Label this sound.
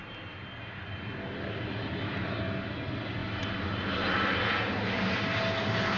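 jet airliner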